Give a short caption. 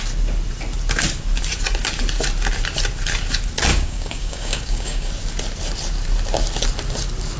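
A deck of tarot cards being shuffled in the hands: faint, irregular flicks and rustles of cards.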